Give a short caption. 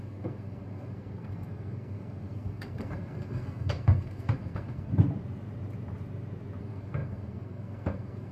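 Whole vegetables (green peppers and onion halves) being laid by hand into a stainless steel baking pan, giving scattered knocks and clatters.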